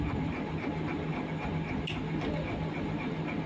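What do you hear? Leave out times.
A person eating by hand.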